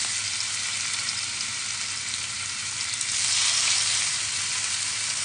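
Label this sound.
frying pork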